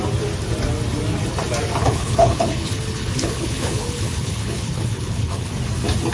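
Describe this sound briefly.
Busy restaurant kitchen: a steady rush of pan-frying over a gas burner and kitchen ventilation.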